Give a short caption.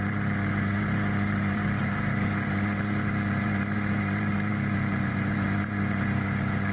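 RC airplane engine running close to the microphone, holding a steady high idle.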